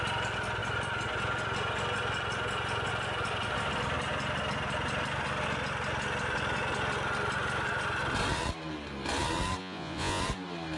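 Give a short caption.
Moto Guzzi Motoleggera 65's small single-cylinder two-stroke engine running steadily.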